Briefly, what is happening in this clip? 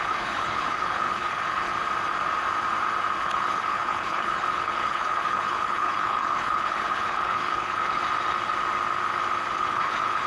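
Genuine Buddy 125 scooter's single-cylinder four-stroke engine running steadily at a constant cruising speed, a steady drone with a high steady tone, over the rush of wind and road noise.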